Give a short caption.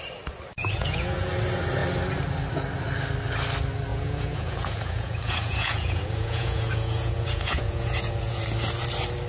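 Steady, faint, high-pitched insect chirring.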